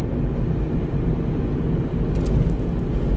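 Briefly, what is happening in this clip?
Steady low rumble of road and engine noise from a car driving on a highway, with a few faint clicks.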